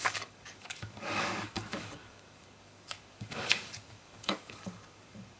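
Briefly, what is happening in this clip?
Paper sticker sheet rustling as it is handled, and a sticker being placed and pressed onto a planner page.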